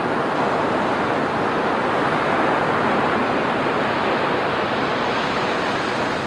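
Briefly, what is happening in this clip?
Ocean waves washing onto a sandy beach.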